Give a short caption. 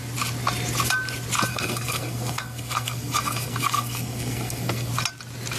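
Small irregular metallic clicks and clinks of a screwdriver working the screws that hold the metal surround onto a projector lamp module's housing, over a steady low hum.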